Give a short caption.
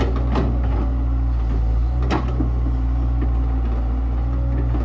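Kobelco SK100-1 excavator's diesel engine running steadily.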